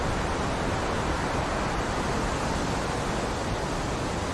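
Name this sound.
wind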